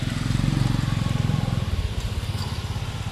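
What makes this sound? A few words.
engine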